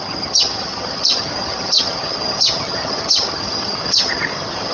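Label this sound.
insects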